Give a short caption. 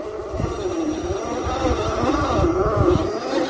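Electric motors and geared drivetrains of scale RC crawler trucks whining as they crawl over dirt. The pitch wavers up and down with the throttle.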